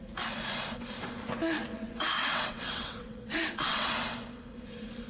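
A woman gasping and breathing hard in several short, breathy bursts, with a couple of brief voiced catches, as she catches her breath after being knocked to the ground. A faint steady hum sits underneath.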